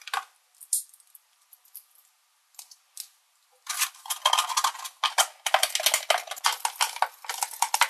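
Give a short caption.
Thin plastic drink bottle crinkling and crackling as it is squeezed and cut into with a Swiss Army knife blade, with many small clicks.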